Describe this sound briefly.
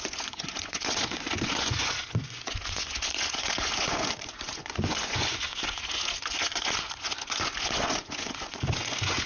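Foil trading card pack wrappers being torn open and crinkled by hand, a steady crackling rustle full of sharp crackles.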